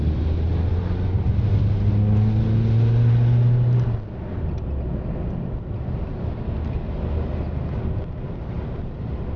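A motor vehicle's engine running, its pitch rising steadily for about four seconds before cutting off abruptly, then a lower steady rumble, with wind buffeting the microphone.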